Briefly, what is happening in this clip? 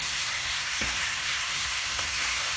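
Chicken pieces and thick-cut onion sizzling steadily in a frying pan over high heat while being stirred by hand, with a few faint clicks. They are being fried down (bhuna) with the onions.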